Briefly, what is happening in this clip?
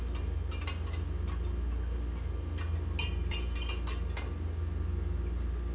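Stirring rods clinking against two glass beakers of diesel fuel as they are stirred, in three spells of quick light clinks. A steady low hum runs underneath.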